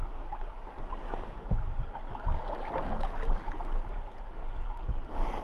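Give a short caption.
Creek water rushing and lapping around an inflatable raft under oars, with scattered short knocks from the oars and the raft's frame.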